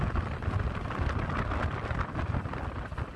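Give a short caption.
Steady running noise of a moving passenger train, with wind rushing over the microphone.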